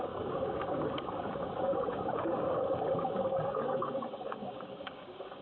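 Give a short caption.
Scuba diver breathing through a regulator, heard underwater: exhaled bubbles gurgle out in spells that swell and fade several times.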